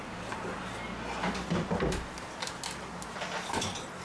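Metal rotisserie spit and carving fork clicking and knocking as the spit and its prong clamp are worked out of a rolled pork roast on a wooden board; a quick cluster of knocks comes about one and a half to two seconds in, with single clicks later.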